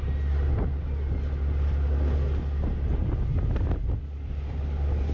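Wind buffeting the microphone over the steady low rumble of a fishing boat at sea, with a few short scrapes and knocks from work on deck.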